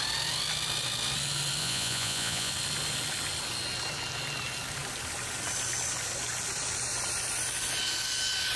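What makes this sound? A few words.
RC boat motor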